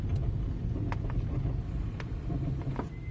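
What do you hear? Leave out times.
Low, steady rumble of a car heard from inside the cabin as it moves slowly.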